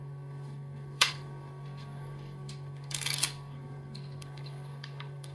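Moizen M1 magnetic micro USB cable and its connector tip being handled: one sharp click a little over half a second in, a brief scraping rustle around two and a half seconds in, then a few light ticks. A steady low hum runs underneath.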